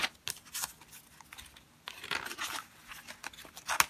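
Paper pages of a handmade junk journal being turned and handled: a run of short rustles and crinkles, the sharpest about four seconds in as a flap is lifted.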